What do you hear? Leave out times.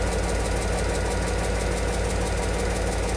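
The General Motors EMD 645 two-stroke V12 diesel engine of CIE A-class locomotive A39R, running steadily at idle. The sound is heard by turns close to the engine and from outside the locomotive, so its tone changes abruptly a few times.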